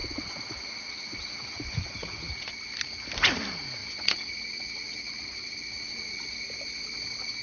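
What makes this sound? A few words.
insects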